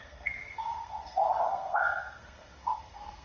Soundscapes > Nature
cave dripping water
Field-recording from the entrance of a small cave with water on the floor and water dripping from the cave ceiling. Edited to reduce the wind sound a bit.
cave, dripping, field-recording, water